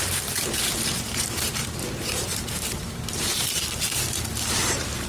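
Knife slicing into a borer-damaged squash vine stem: crisp crackling and tearing as the blade cuts the fibrous stem, in bunches near the start and again past the middle.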